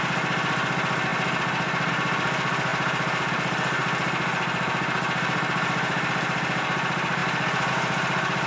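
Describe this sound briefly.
Gas engine of a Woodland Mills portable bandsaw mill running steadily as its band blade saws through a large fir log.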